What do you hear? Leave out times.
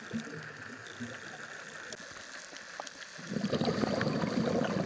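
Scuba diver breathing through a regulator underwater.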